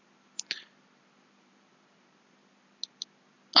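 Computer mouse clicking: a pair of clicks just over half a second in, then another quick, higher pair about three seconds in.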